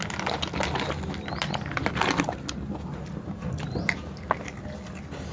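Close-up eating sounds: chewing rujak of pineapple, rose apple and fried peanuts, with wet mouth clicks and a spoon tapping and scraping a plastic plate. A faint short rising chirp comes back every couple of seconds.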